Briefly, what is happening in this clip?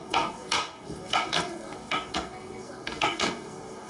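Butter knife slicing banana and tapping down onto a cutting board.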